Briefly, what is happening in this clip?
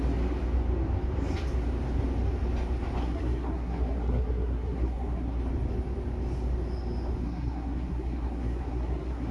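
Seibu 2000 series electric train running, heard from inside the car above the underfloor line breaker, with faint steady hum tones over the running noise.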